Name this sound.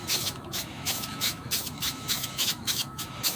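spray paint can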